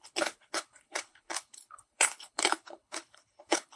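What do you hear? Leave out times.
Close-miked crunchy chewing of crisp raw green vegetables: quick crunches one after another.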